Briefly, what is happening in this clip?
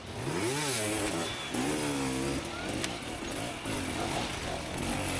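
Hard enduro dirt bike engines revving hard and backing off over and over, the pitch swinging up and down several times as riders work their bikes up a steep hill.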